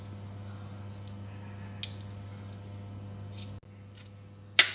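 Light metallic clicks and ticks of small steel bearing balls and a screwdriver tip against a Shimano freehub body, as the balls are set into the freehub by hand, with a sharper metal clink near the end.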